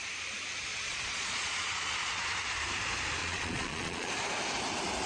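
Small waves washing up and back over a shingle beach of pebbles: a steady surf hiss that grows louder about one and a half seconds in.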